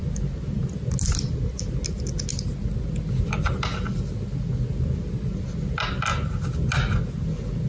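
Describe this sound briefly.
Small plastic parts of a Kinder Natoons toy turtle being pressed and snapped together by hand: scattered sharp clicks.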